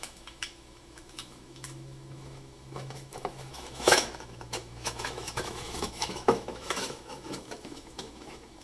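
Hands handling a cardboard product box and its packed accessories: scattered light clicks, taps and rustles, with a couple of sharper knocks midway.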